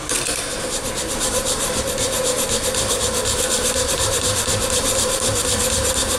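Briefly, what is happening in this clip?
Mill file scraping steadily over a silicon bronze weld bead, taking the excess filler down.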